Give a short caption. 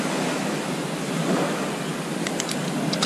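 Steady hiss of small waves washing on the beach, with a few faint clicks and rustles from hands handling bait in a plastic bag.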